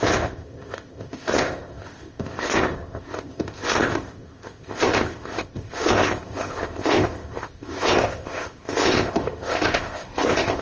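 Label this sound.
iceberg slime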